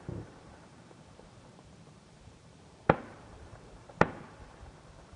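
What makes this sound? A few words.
fireworks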